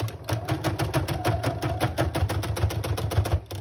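Brother computerized sewing machine stitching a fabric tie down along the edge of an apron, with a rapid, even run of needle strokes over a low motor hum. It starts just after the beginning and stops shortly before the end.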